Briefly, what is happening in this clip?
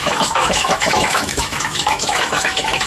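Water dripping and splashing.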